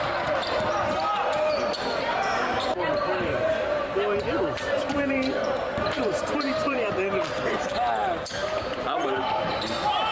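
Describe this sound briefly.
Live sound of a basketball game in a large gym: many overlapping, indistinct voices from the crowd and players, with the ball bouncing on the hardwood as short knocks.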